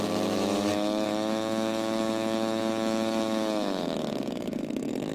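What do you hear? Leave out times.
A large-scale radio-controlled warbird model's engine is started by hand-flipping the propeller.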